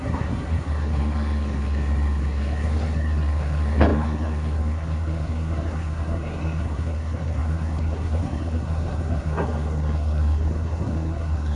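Heavy excavator diesel engines running with a steady low drone. Two short sharp knocks sound over it, about three and a half and nine seconds in.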